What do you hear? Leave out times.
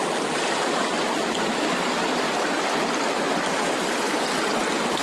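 Shallow river running fast over stones, a steady rushing of water.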